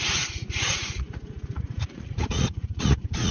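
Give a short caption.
Power drill boring into the steel body panel in repeated short bursts, drilling out spot welds to free the rusted top dash rail, with metal-on-metal clatter and knocks between the bursts.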